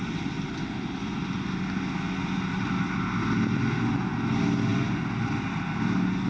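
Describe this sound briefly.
John Deere 7750i self-propelled forage harvester running under load as it chops grass for silage and blows it into a trailer, with the tractor alongside, a steady heavy engine drone.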